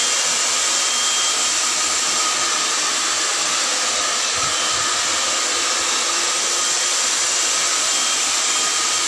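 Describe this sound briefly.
Handheld hair dryer blowing steadily on wet hair: a constant rushing hiss with a faint steady whine from its motor.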